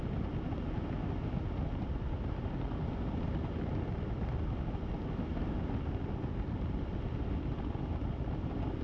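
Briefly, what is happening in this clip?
Helicopter in flight: a steady, loud rush of rotor and engine noise, heaviest in the low end, unchanging throughout.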